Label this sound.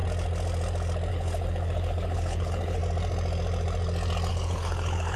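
diesel engine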